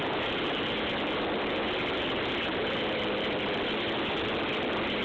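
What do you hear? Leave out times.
Yamaha Blaster 200 ATV's two-stroke single-cylinder engine running at speed through a Toomey Racing expansion-chamber exhaust.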